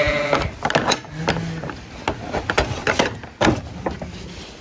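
Galvanised steel sliding bolt on a wooden stable gate being worked shut: a short squealing scrape at the start, then a string of sharp metal clanks and knocks against the gate's wood and catch.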